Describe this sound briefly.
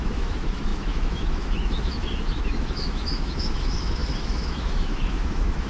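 Steady white-noise rush, heaviest in the low end, with small birds chirping and twittering over it at intervals.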